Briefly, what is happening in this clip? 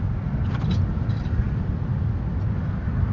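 Wind buffeting an outdoor camera microphone: a steady low rumble.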